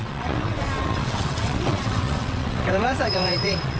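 Steady low rumble of street traffic, with a person talking briefly about three seconds in.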